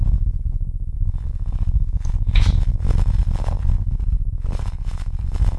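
Computer keyboard clicking in irregular runs of keystrokes, with a brief pause about half a second in, over a steady low hum.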